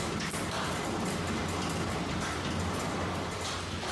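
Uncapping tool scraping wax cappings off a honeycomb frame: soft scratching with a few light ticks, over a steady low hum.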